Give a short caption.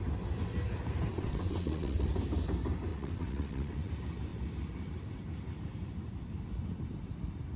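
Freight cars of a long train rolling past at track speed, a steady wheel rumble with clickety-clack on the rails.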